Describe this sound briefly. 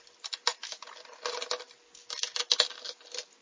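Hand screwdriver turning screws out of a clock radio's chassis: a run of irregular small clicks and ticks.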